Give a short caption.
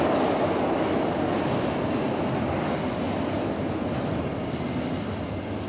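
A Broad Street Line train of 1980s Kawasaki BI-V subway cars pulls out and runs past.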